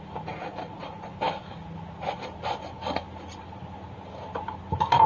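Scissors snipping through a glitter foam sheet in short, irregular cuts, with the sheet rustling as it is handled. A louder knock about five seconds in.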